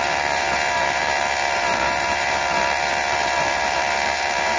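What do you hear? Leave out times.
80cc Wildcat P.K80 two-stroke engine running steadily while riding at cruising speed, its pitch wavering slightly.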